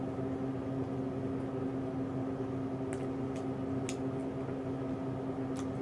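Steady mechanical hum of a running fan or appliance, with a few faint clicks about halfway through and near the end.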